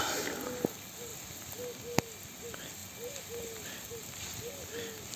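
Fingers scraping and digging into wet garden soil, a short scratchy rustle at the start. A faint steady hiss from the watering hose's spray runs underneath. A run of about a dozen short, repeated piping notes sounds in the background.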